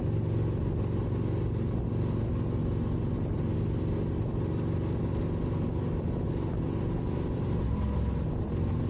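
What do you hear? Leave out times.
Yamaha XT1200Z Super Ténéré's parallel-twin engine running steadily under way.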